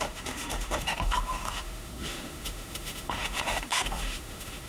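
Small stiff paintbrush scrubbing against a stick of soft pastel chalk to pick up powder, then brushing the chalk onto a model brick wall: a string of short dry scratches and taps, with a louder stroke about four seconds in.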